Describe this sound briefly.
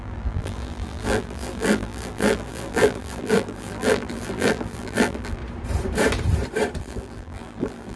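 Crosscut hand saw cutting across a 2x4.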